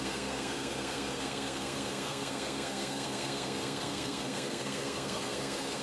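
Ninja high-performance blender running steadily, blending soaked almonds with water into almond milk: an even motor whine with a constant pitch.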